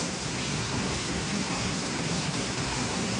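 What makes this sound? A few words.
rain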